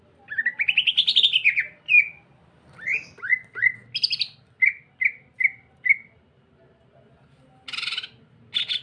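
Male green leafbird (cucak ijo) singing in full voice: a rising trilled phrase, a run of quick slurred whistles and five short clipped notes. After a pause, three harsher, buzzier calls come near the end.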